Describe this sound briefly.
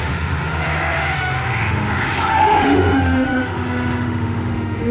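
Cars lapping a race circuit, engines running at speed.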